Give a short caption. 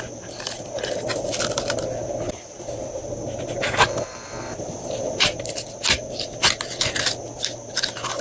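Sticky slime being handled: pink slime pulled out of a clear plastic cup and laid onto glossy slime, with scattered sharp crackles, pops and clicks of slime and plastic.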